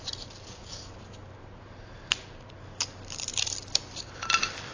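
Paper templates being peeled off cut foam pieces and handled: faint rustling and crackling with a few sharp ticks.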